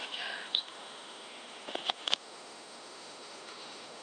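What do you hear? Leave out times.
Crickets chirping in a steady, rapid high-pitched chorus, with a few short sharp clicks scattered through it.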